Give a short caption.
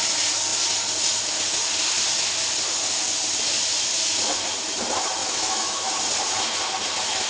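Large metal lathe running.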